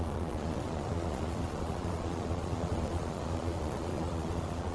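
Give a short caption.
Steady rush of a small waterfall cascading over rocks into a pool, an even, unbroken noise.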